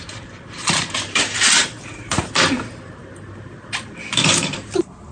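A gold chain choker being handled and taken off its paper card packaging: several short rustles of the card and light metallic clinks of the chain, with one sharp click a little before the last rustle.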